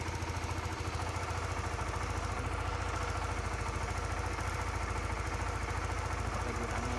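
Honda RS150R's single-cylinder four-stroke engine idling steadily with an even, rhythmic beat. The idle speed is being set on a newly fitted manual idle air control valve, because the original idle ran too high.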